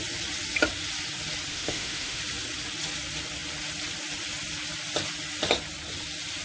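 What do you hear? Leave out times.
Octopus, pork and garlic stir-frying in a steel wok: a steady sizzle of hot oil, with frequent clicks and scrapes of the spatula against the wok as the pieces are turned.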